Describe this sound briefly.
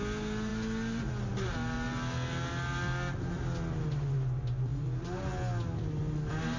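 A competition car's engine revving hard under full throttle.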